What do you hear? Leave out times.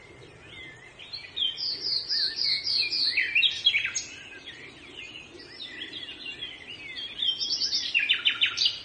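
Woodland birdsong: several birds singing in overlapping short phrases.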